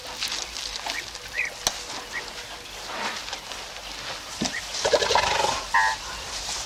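Birds calling: scattered short chirps, then a louder, harsher burst of calling about five seconds in, ending in a brief pitched call.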